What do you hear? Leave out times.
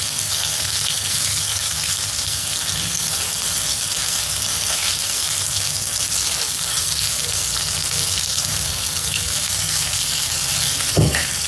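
Flour-coated chicken drumsticks deep-frying in hot oil.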